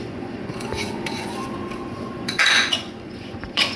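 Steel spoon scraping and clinking against a stainless-steel bowl as steamed ragi vermicelli is tossed with grated coconut. There is a louder clatter about two and a half seconds in and a sharp click a second later.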